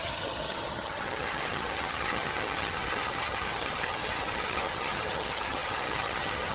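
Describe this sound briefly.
A tall fountain jet splashing down into its pond.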